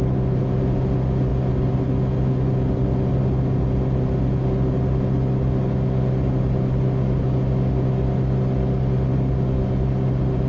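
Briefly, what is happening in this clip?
Car cabin noise at a steady highway cruise: a constant drone of engine and tyres with a strong low hum, unchanging throughout.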